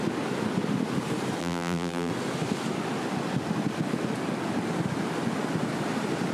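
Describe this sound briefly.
Kali Gandaki river in flood: a fast, muddy torrent rushing with a dense, steady, unbroken noise of churning water.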